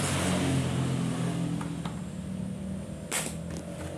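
Cordless impact wrench running, driving a freewheel remover tool to unscrew a threaded bicycle freewheel sprocket from the hub. A single sharp metallic click comes about three seconds in.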